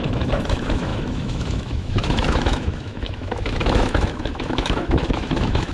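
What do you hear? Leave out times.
Mountain bike ridden fast down a rough trail, heard from a chest-mounted camera: heavy wind buffeting on the microphone over the rumble of knobby tyres on dry leaves and dirt and the bike rattling over rough ground.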